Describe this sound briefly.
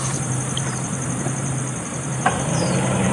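Outdoor ambience: a steady high insect drone with scattered short, falling bird chirps.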